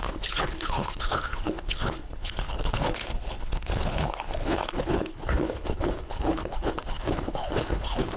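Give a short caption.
Crushed ice being bitten and chewed close to the microphone: rapid, continuous crunching and crackling of the ice shards.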